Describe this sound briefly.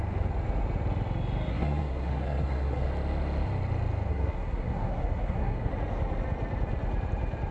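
Motorcycle engine running at road speed, heard over heavy wind rumble on the rider's helmet microphone.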